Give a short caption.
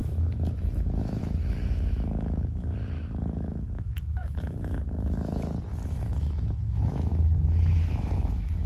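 Kitten purring steadily and close up, a low continuous rumble.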